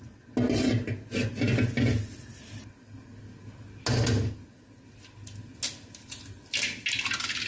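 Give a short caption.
Eggs frying in hot oil in a kadai.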